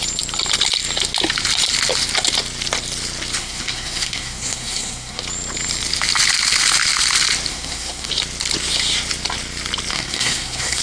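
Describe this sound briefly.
Red deer moving about in a forest mud wallow.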